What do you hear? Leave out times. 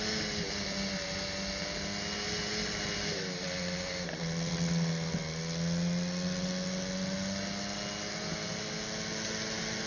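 Racing go-kart engine heard on board, its pitch dropping as the kart slows for corners and climbing again on the straights, several times over. A steady rush of wind runs beneath it.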